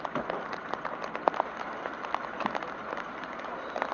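Outdoor work noise: irregular light taps and rustling of a plastic tarp being handled over a wooden crate, over a steady background hiss.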